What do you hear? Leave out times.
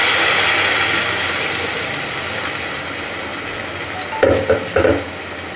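Water poured from a jug into a hot pot of fried moong dal and spices, hissing and sizzling loudly as it hits the pan.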